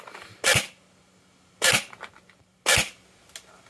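Double Eagle M904E electric airsoft rifle (AEG) firing four single shots, about a second apart, through a chronograph, each shot a short sharp crack of the gearbox cycling and the BB leaving at around 400 FPS.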